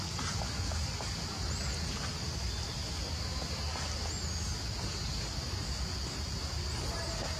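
Outdoor forest ambience: a steady high insect drone over a low rumble, with two short bird chirps, about one and a half seconds in and again about four seconds in.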